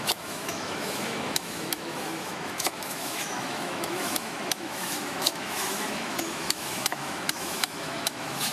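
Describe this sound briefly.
Long knife chopping the husk off a young coconut against a wooden chopping block.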